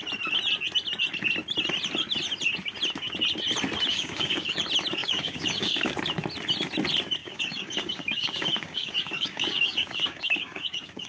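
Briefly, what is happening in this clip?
A brood of young chicks peeping without pause as they feed, many high, short cheeps overlapping into a steady chatter.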